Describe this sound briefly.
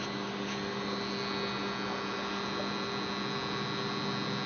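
Electric tattoo machine running with a steady hum as it works ink into the skin.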